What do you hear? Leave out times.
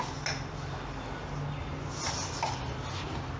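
Hand mixing grated bottle gourd into dry wheat flour in a stainless steel bowl: soft rustling and squishing, with a few sharp clicks of metal on the bowl, over a low steady hum.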